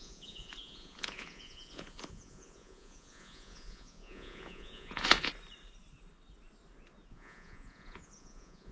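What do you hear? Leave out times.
Small birds singing in short chirping phrases, with scattered footsteps.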